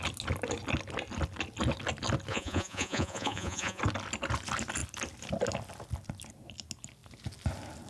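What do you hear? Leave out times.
Close-miked chewing of firm abalone meat.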